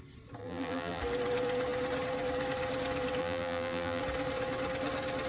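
Electric sewing machine, a black vintage cabinet model, running steadily as it stitches along a fabric sleeve edge, with a steady motor hum. It starts about half a second in and runs on without a break.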